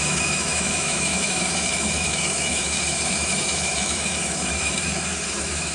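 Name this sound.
bandsaw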